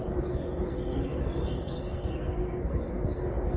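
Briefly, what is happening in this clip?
Outdoor ambience of wind rumbling on the microphone.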